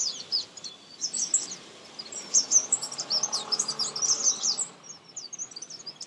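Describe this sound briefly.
Rapid, high chirping of small birds. A few scattered chirps come first.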